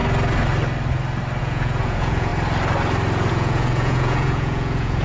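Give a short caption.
A small engine running steadily with a low drone, under a broad rushing hiss.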